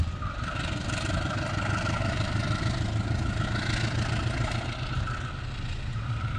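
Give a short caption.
Diesel-electric locomotive of class CC 201 (a GE U20C) running light as it draws away: a steady low engine drone.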